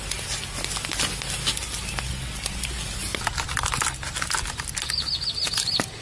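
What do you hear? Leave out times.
Bamboo tube of egg cooking over campfire embers: sparse crackles and sharp pops over a steady low background rumble.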